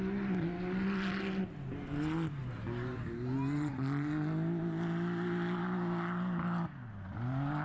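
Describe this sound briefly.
A UTV side-by-side's race engine running hard on a dirt course. Its pitch climbs and drops again and again as the driver accelerates and backs off, dipping sharply a few times.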